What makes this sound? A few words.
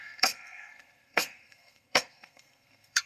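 knock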